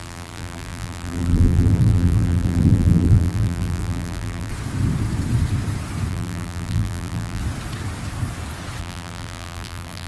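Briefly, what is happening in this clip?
Heavy rain pouring steadily in a thunderstorm.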